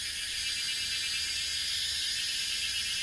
水上巷, Puli Township - Cicadas cry
Cicadas cry, Traffic noise
Nantou County, Puli Township, 水上巷, June 2015